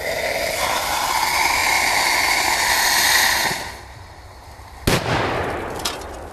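Loud hissing from a burning pyrotechnic charge for about four seconds, then a single sharp firecracker blast about four and a half seconds in that blows a tin drinks can apart.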